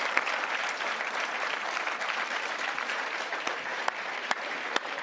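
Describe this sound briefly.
Large crowd applauding steadily, with a few sharp single claps standing out close by.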